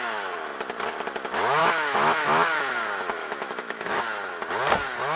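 Chainsaw engine revving up and dropping back several times, its pitch rising and falling with each rev.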